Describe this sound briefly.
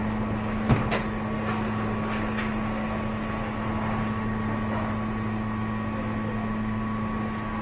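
Steady hum of kitchen machinery.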